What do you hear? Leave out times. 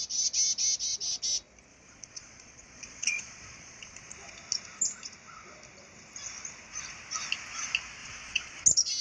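Black-capped chickadees calling from the treetops.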